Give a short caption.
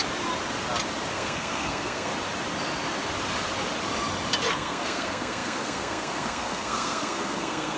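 Steady rushing machine noise of a running CNC press brake on the shop floor, with a few faint light clicks of the aluminium tread plate against the tooling.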